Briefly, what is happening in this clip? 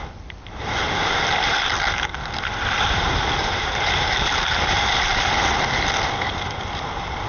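Muffled scraping and crunching of a weighted camera and lead dragging over shell gravel on the seabed, heard through the camera's waterproof housing.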